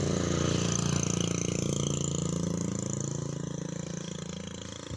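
Motorcycle passing close by on the road, its engine note sliding down in pitch as it goes past and then fading slowly as it rides away.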